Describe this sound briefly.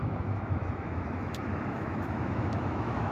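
Steady low rumbling background noise with no clear pitch, broken by a couple of faint clicks.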